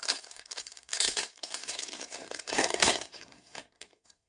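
Foil Pokémon card booster pack wrapper being torn open and crinkled by hand, in a run of irregular crackly bursts that stops about four seconds in.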